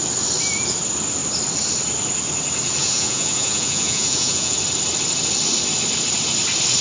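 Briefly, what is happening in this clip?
Cicadas buzzing in a steady high-pitched chorus.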